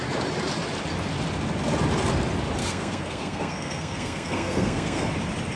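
Heavy tracked excavators working a demolition site: diesel engines running steadily under clanking metal, with a few louder knocks and a faint high squeal in the second half.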